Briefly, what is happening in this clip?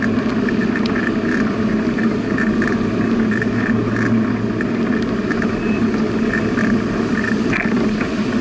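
Steady droning hum and rumble of a bicycle being ridden along a paved path, with scattered light ticks.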